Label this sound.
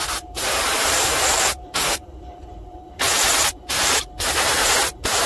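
airbrush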